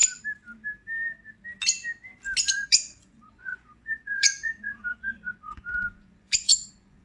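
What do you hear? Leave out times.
Rosy-faced lovebirds twittering.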